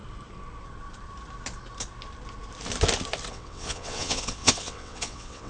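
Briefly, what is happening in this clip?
Dry leaves and twigs crackling and snapping, as if trodden through.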